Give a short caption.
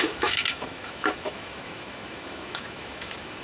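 Fishing-rod sections clicking and tapping against each other and a wooden tabletop as they are handled.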